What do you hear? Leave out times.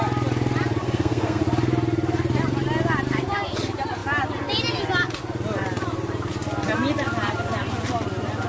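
A small engine running steadily close by, a low even hum with a fast regular pulse, under people talking.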